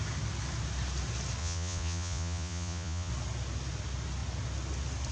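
Steady outdoor background noise: a low rumble with an even hiss over it.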